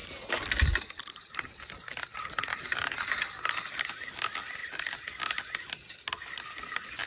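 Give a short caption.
Fishing reel being cranked to bring in a hooked fish after a bite.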